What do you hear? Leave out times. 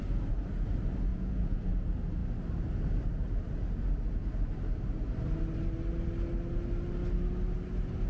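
McLaren 600LT Spyder's twin-turbo V8 heard from inside the open-top car at speed. The engine note climbs as the car accelerates through the gears.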